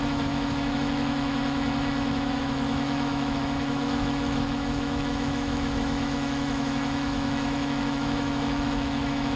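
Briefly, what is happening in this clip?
Hubsan H501S quadcopter's brushless motors and propellers whining steadily in flight, heard from on board.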